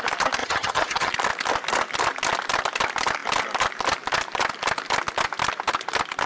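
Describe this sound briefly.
Audience applauding, many hands clapping unevenly; a held brass note cuts off just as it begins.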